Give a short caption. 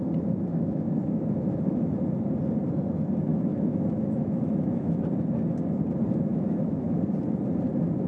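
Airbus A320-232's cabin noise during the initial climb after take-off: the steady roar of its IAE V2500 engines and airflow heard inside the cabin, with a faint steady whine.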